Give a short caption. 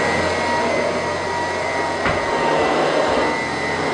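Early-1940s Royal Model 131 upright vacuum cleaner running steadily with a high whine, its front motor bearing freshly replaced.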